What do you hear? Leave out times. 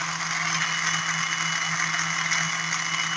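Bedini SHK pulse motor/generator running steadily.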